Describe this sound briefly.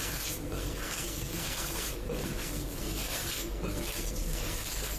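Raw minced-meat köfte mixture kneaded by hand in a glass bowl.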